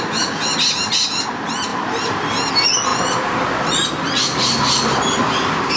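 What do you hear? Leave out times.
Rainbow lorikeets giving short, high screeching chirps, many in quick succession through the first two-thirds, over steady urban traffic noise.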